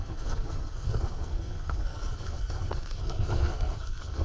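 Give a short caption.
Wind rushing over a GoPro's microphone during a ski descent, a steady low rumble, with irregular scrapes of skis on snow through the turns.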